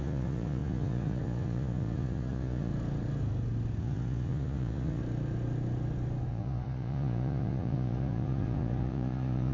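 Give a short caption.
ATV engine running steadily at trail speed.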